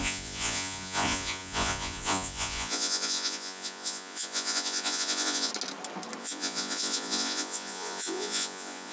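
Metal spatula tapping and scraping tin(IV) iodide powder through a plastic funnel into a glass ampoule: a run of irregular light clicks and ticks, several a second.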